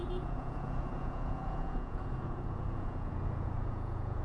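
Kawasaki Versys 650's parallel-twin engine running steadily while the motorcycle is ridden, with road and wind noise. A quick run of beeps stops about half a second in.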